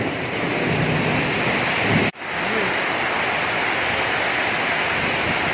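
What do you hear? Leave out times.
Heavy rainstorm: a dense, steady hiss of rain with water pouring off a roof edge.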